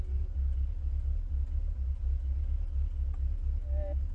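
A loud, steady low rumble, with a brief faint snatch of car radio sound about four seconds in while the radio is being tuned.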